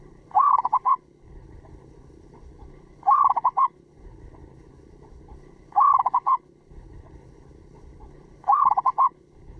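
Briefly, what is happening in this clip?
Zebra dove (perkutut) cooing.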